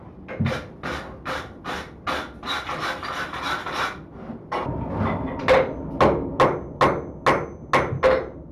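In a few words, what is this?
hammer on anvil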